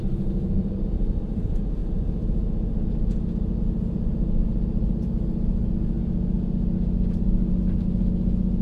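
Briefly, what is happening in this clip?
KiHa 182-500 railcar's DML30HSJ twelve-cylinder direct-injection diesel engine working under power as the train accelerates in torque-converter drive, heard from inside the passenger cabin.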